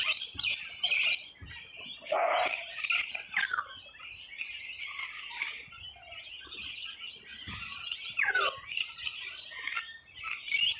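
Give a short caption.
Small flocks of birds chirping and calling as they settle to roost at dusk: a steady scatter of high chirps.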